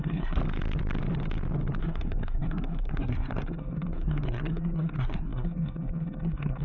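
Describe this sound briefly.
Mountain bike coasting fast downhill on a gravel road: a loud, steady rush of wind on the bike-mounted camera's microphone and tyres on gravel, with frequent clicks and rattles from the bike over bumps.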